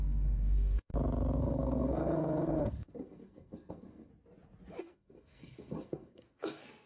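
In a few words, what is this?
blower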